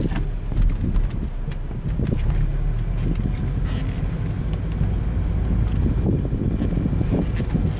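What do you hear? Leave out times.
Steady low rumble of a car driving slowly, heard from inside the cabin, with a few light knocks.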